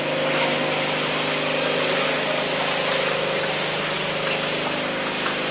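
Footsteps splashing and wading through ankle-deep floodwater on a corridor floor, over a steady machine hum.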